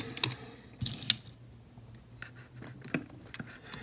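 1:64 die-cast metal model cars being handled and moved on a tabletop, giving a scatter of light, irregular clicks and taps as they touch the table and one another.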